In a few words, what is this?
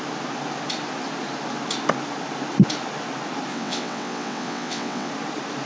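ticking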